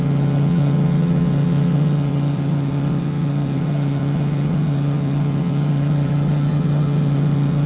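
Steady electrical mains hum, a stack of even tones that does not change.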